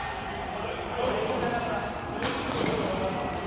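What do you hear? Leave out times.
Badminton rackets striking the shuttlecock in doubles rallies: many sharp hits scattered through the play, with players' voices echoing in a large sports hall.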